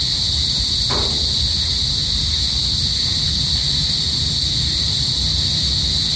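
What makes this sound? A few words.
insect chorus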